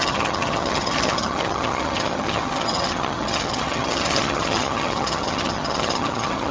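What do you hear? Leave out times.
Cab noise of a diesel motorhome on the move: a steady rumble and hiss of engine, tyres and wind.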